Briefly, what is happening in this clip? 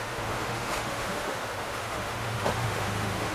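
Maruti Suzuki Brezza's engine and tyres rumbling low inside the cabin as it drives slowly into a stream.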